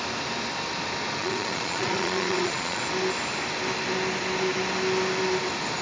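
Tevo FDM 3D printer printing: a steady whirring hiss from its fans, with the stepper motors humming in short, pitched stretches that start and stop as the print head and bed move.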